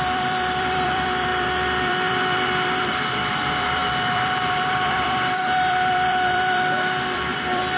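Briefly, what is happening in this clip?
CNC router spindle running at high speed, its bit carving a relief into a softwood board.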